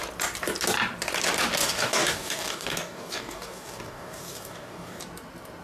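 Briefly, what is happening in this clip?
Plastic bag of grated pizza cheese crinkling and clicking as it is handled and opened, in bursts.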